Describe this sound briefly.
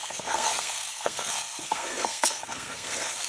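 Khichdi cooking in a pot: a spoon stirring and clinking against the pot over a steady sizzle.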